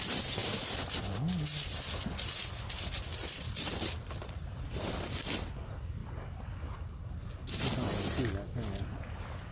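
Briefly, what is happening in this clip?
A dog whining in short rising and falling whimpers at intervals, among repeated brief hissy scuffs and rustles.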